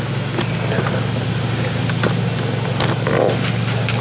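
A steady low machine hum, with a few sharp clicks of tools on metal.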